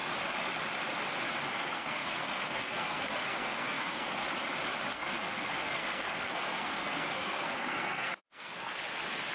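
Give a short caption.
Forest stream rushing over rocks: a steady, even hiss of running water.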